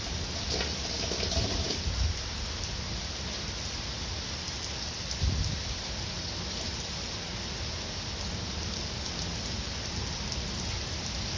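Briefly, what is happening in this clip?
Steady rain falling on pavement, with rolling thunder rumbling repeatedly.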